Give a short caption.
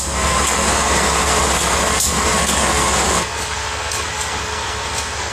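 Steady hum of an idling Amtrak train: the diesel GE Genesis locomotive and the Superliner passenger cars standing at a platform.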